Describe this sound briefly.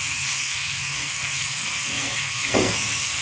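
Water spinach sizzling as it stir-fries in a wok over a gas flame, a steady hiss, with a few sharp clicks of the spatula against the wok.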